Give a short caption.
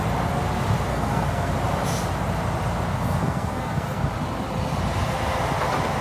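Crawler excavator's diesel engine running steadily under load, its note rising and falling as the arm digs and swings. Several sharp clunks of the bucket and soil land over it.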